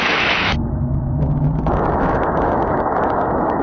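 A loud, steady, rushing rumble of noise with no voices in it. It sounds muffled, and its top end cuts away abruptly about three-quarters of a second in.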